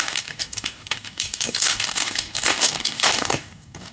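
Foil Yu-Gi-Oh booster pack wrapper crinkling as it is torn open by hand: a run of sharp crackles, loudest a little over three seconds in.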